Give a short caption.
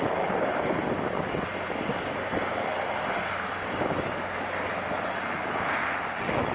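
Helicopter turbine and rotor noise.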